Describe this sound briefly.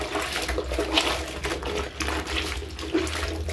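Hands swishing and squeezing a cloth in a plastic bucket of soapy water.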